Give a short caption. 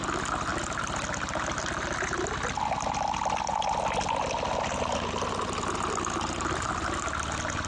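Water pumped by a toy tractor's small pump, gushing and splashing, over a steady motor hum.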